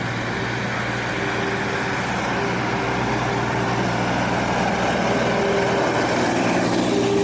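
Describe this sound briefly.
Sonalika DI 35 tractor's three-cylinder diesel engine running steadily under load as it pulls a 17-disc harrow through the soil.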